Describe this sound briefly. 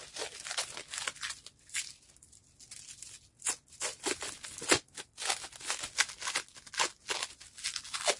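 Packaging wrapping being torn and crumpled by hand, a long run of irregular rips and crackles as the layers around a small item are pulled off.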